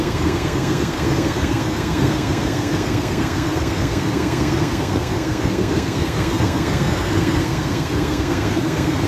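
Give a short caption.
Waterfall about 40 m high, heard close to its base: a loud, steady rush of falling water crashing into the pool.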